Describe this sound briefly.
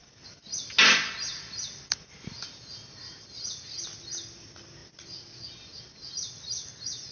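Small birds chirping in short, repeated high-pitched phrases, with faint clicks from bangles being mouthed by a puppy.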